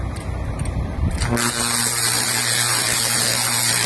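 Electric arc drawn on a live overhead power line as a connection is pulled apart with a hot stick: it strikes suddenly about one and a half seconds in and keeps going as a loud, steady buzzing hiss with a low hum under it.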